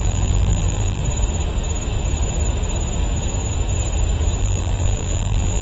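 A steady, high-pitched insect trill, with a low rumble underneath.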